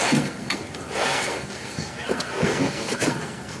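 A western saddle being lifted down off its rack: scraping and rustling of leather, with a few short knocks of its hardware.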